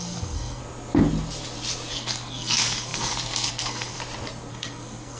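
Handling noise from a phone held in the hand: one sharp knock about a second in, then scratchy rustling and light clicks.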